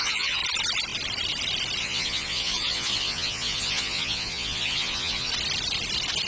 Palast der Republik demolition
Workers cut concrete floor into sections.